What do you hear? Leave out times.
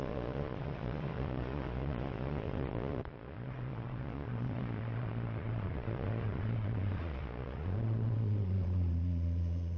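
Motorcycle engine heard from on the bike while riding.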